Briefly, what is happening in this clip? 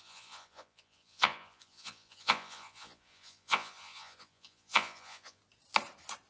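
Kitchen knife slicing a green bell pepper into strips on a wooden cutting board: an irregular run of blade knocks on the board with crisp cutting sounds between, a handful of strokes much louder than the rest.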